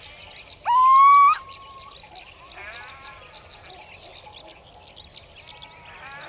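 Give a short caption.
Little owl (Athene noctua) calling.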